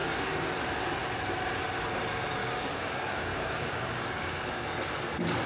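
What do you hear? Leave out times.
ILIFE V7S robot vacuum running on a hard floor, a steady whirring hum of its motor and brushes.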